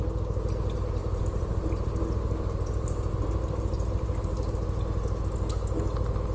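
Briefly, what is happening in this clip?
Ambient sound-design soundtrack: a quiet steady hum of several held tones with a fine rapid pulsing and scattered faint high clicks, just after a deep bass note fades out.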